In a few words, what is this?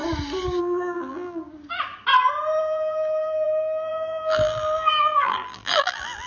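dog howl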